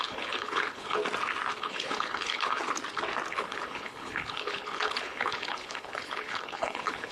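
Mountain bike rolling over a dirt road, with irregular crunches and clicks from the tyres on loose ground.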